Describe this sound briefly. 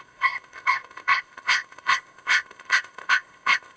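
Turkey yelping.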